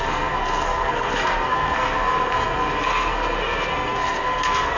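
A steady background hum with a faint held tone, with a few light clicks of plastic utensils against plates and bowls.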